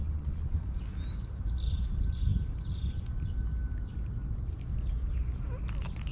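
Cats licking and lapping churu paste from a squeeze tube: small wet clicks, thickest near the end. A bird chirps several times in quick succession about one and a half seconds in, over a low steady rumble.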